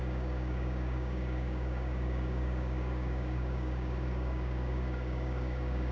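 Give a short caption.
John Deere 1025R compact tractor's three-cylinder diesel engine running steadily.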